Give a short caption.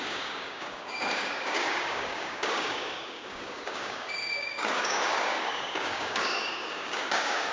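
A squash rally.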